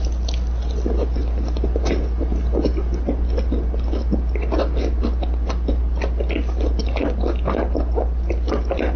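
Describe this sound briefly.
Close-miked biting and chewing of a cookies-and-cream roll cake, with many small crunches from the crisp Oreo cookie pieces in the cream.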